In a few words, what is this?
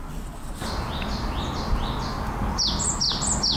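bird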